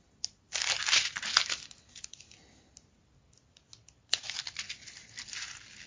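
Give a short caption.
Small clear plastic sachets of round diamond-painting drills crinkling as they are handled. The sound comes in three bouts with near-silent pauses between.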